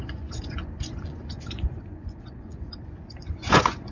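A person chewing food close to the microphone, with many small wet mouth clicks, and one short louder noise near the end.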